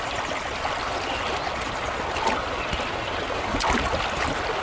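River water rushing steadily, with one sharper splash about four seconds in.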